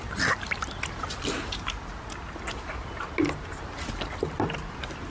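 Piglets drinking and slurping from a freshly filled metal water dish: scattered short wet sounds, with two louder sharp ones about three and four and a half seconds in.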